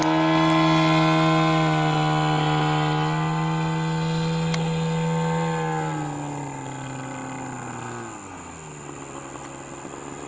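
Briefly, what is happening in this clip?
Engine and propeller of a large radio-controlled An-2 model biplane in flight, a steady buzzing note.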